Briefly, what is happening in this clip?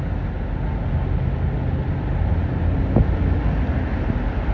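Steady low rumble of a car's engine and tyres on wet pavement, heard from inside the cabin while driving.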